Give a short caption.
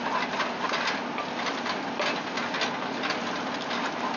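Butter and bacon grease sizzling in a metal pot while a wooden spoon stirs flour and diced vegetables through it, with repeated scraping strokes of the spoon against the pot: a roux cooking on medium heat.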